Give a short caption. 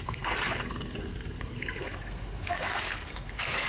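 Shallow water splashing and sloshing in irregular bursts as a person wades and gropes in it with her hands for fish.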